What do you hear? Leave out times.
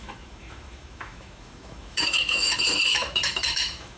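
Kitchen utensils clinking as flour is tipped from a ceramic bowl into a wooden mixing bowl and a wire whisk is put into it.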